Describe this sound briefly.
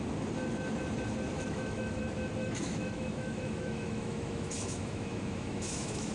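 MTR East Rail Line electric train at a platform.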